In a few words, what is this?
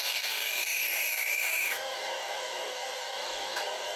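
bench grinder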